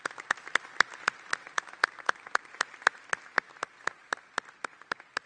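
Audience applause, with one person's claps close to the microphone standing out at an even pace of about four a second over lighter clapping from the rest of the crowd; it thins out near the end.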